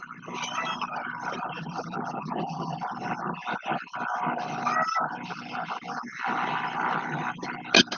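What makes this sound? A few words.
handling noise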